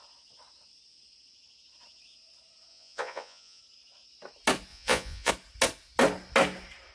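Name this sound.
chopping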